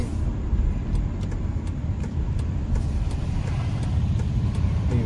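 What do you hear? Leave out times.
Car driving, heard from inside the cabin.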